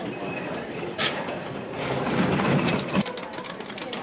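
A short laugh, then a post-office box combination dial being worked by hand: a sharp click about a second in, then a loud stretch of rattling and ratcheting from about two seconds in.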